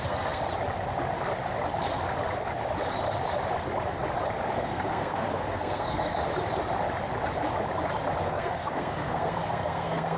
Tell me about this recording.
Right near the water of Sewell Mill Creek. Water flows over a fallen log to the right of the recorder and insects can be heard from each side. If you listen closely, you can hear a faint mechanical sawing sound to the left of the mic throughout parts of the recording. Some people can also be heard off to the left. This recording was made with the unidirectional microphones of the Tascam DR-100mkiii. Some EQ was done in post to reduce rumble.